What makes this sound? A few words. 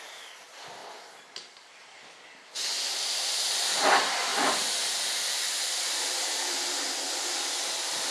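air compressor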